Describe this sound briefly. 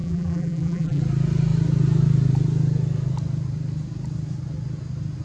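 Low steady hum of a motor vehicle's engine.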